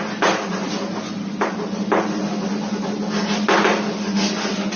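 Chalk writing on a chalkboard: a few sharp taps and short scratches as the letters are written, over a steady low hum.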